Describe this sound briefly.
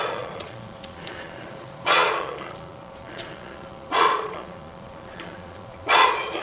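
A man's sharp, breathy exhalations.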